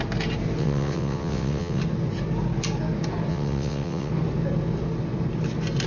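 Hands handling the plastic housing, tubes and wires of an air-conditioner condensate pump during reassembly: scattered light plastic clicks and rattles, with a sharper click about two and a half seconds in and a cluster of clicks near the end, over a steady low hum.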